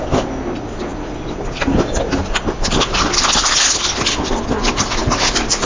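Close-miked chewing of a crisp biscuit with small crunches, then a small snack wrapper crinkling as it is torn open, starting about two and a half seconds in and lasting a couple of seconds.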